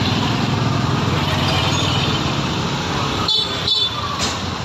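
A motor vehicle engine running steadily, easing off after about three seconds, then two short sharp sounds about half a second apart.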